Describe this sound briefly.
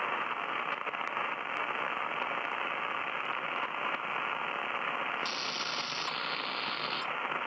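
Grundig Satellit 800 shortwave receiver's speaker hissing with band noise on the 75-metre ham band in lower sideband, with no station heard.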